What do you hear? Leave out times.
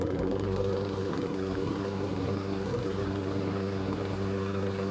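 Toro walk-behind lawn mower's gas engine running just after a cold start, having sat unused for a long time.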